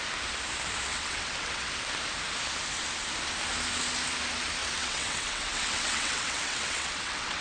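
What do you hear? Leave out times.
Heavy rain falling steadily.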